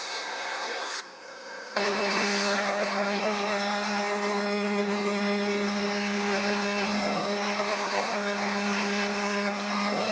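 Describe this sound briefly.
A bench grinder's spinning wheel rubbing against the edge of an aluminium skin blank during deburring, in several short stretches.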